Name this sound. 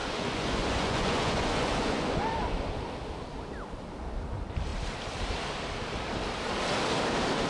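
ocean waves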